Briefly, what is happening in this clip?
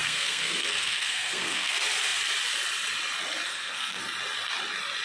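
Vegetables sizzling in hot oil in a pan as cubed raw potatoes are added to sautéed onions and tomatoes: a steady hiss that slowly dies down.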